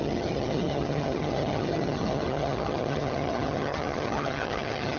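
Heavy storm surf breaking and rushing up a sandy beach, with wind rumbling on the microphone.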